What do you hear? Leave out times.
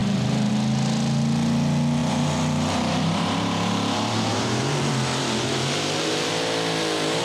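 Supercharged engine of a super modified two-wheel-drive pulling truck running hard at full throttle as it drags the sled, its pitch wavering through the pull.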